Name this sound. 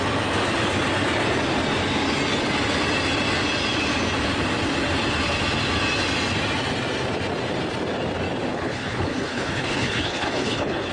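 freight train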